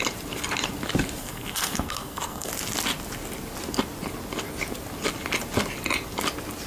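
Close-up soft eating sounds of a sweet pastry bun: a brief soft tearing hiss at the start, then faint bites and chewing with scattered small mouth clicks and crackles.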